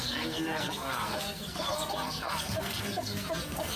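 Broody hen sitting on eggs, clucking. Short low clucks come in a quicker run, about four a second, in the second half.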